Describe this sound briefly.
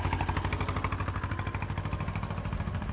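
Old tractor engines running as the tractors drive past one after another, with a fast, even exhaust beat.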